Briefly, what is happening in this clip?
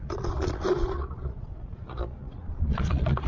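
Puppies scuffling over a paper cup on concrete: scattered scrapes, light crunches and scuffs of the cup and paws.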